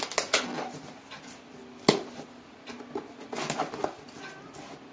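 Cardboard package being cut and pulled open by hand: scraping and rustling of cardboard and packing with a few sharp clicks, the loudest about two seconds in.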